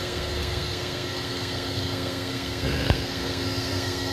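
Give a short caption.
Creality Ender 3 V3 SE 3D printer running a print: a steady hum from its fans and motors, with a couple of faint clicks.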